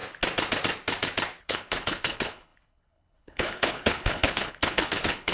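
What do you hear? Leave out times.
Airsoft Glock 19 blowback pistol fired as fast as a finger can pull the trigger.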